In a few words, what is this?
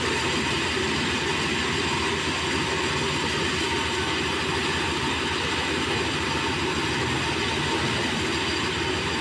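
band saw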